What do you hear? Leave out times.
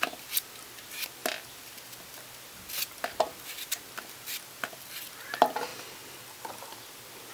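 Knife cutting raw potatoes into chunks in the hand, with irregular sharp clicks and knocks as the blade goes through and the pieces drop into a metal colander.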